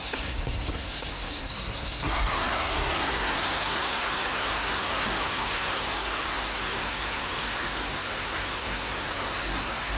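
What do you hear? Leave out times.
A steady, even hiss.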